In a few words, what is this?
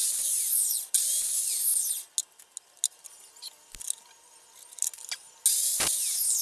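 circular saw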